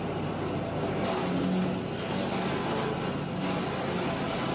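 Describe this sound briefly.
Takyo TK65 petrol-engine garden shredder running steadily while it chops fresh leafy branches.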